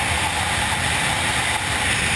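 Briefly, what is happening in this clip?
Steady, loud rush of freefall wind buffeting an action camera's microphone during a wingsuit flight.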